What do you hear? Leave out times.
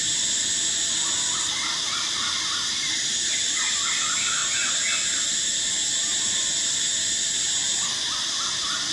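Cicadas singing: a steady high-pitched drone.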